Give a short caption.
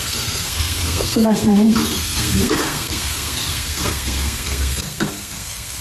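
Steel ladle stirring and scraping chicken pieces around a steel kadhai, with the sizzle of the curry frying over a gas flame.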